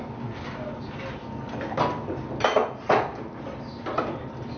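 Kitchen clatter of pots, utensils and dishes: a few sharp clanks that ring briefly, bunched around two to three seconds in, with another a little after four seconds.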